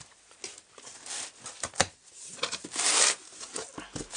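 A cardboard shipping carton being opened and handled by hand: a sharp knock about two seconds in, then a rough tearing sound lasting about a second, and a few small knocks near the end.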